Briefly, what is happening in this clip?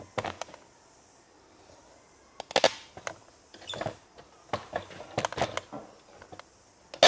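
Irregular knocks, clicks and clatters of handling noise as painting gear is moved about.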